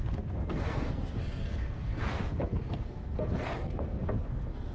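Wind buffeting the microphone as a steady low rumble, with three short swells of water splashing against the kayak's hull.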